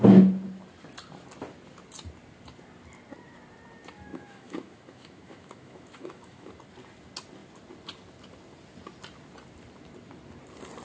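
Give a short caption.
Close-up chewing and crunching of fried pork and rice, heard as many small scattered crunches and mouth clicks.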